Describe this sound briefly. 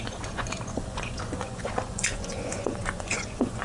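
Close-miked eating sounds: a person chewing and crunching mouthfuls of fried rice and butter chicken eaten by hand, with many sharp, wet clicks and smacks. A steady low hum runs underneath.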